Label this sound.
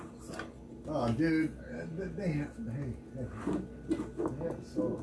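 speech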